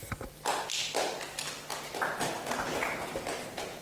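Scattered light taps, knocks and rustles of a handheld microphone being handled and passed from one person to another, quiet throughout, the sharpest rustle about a second in.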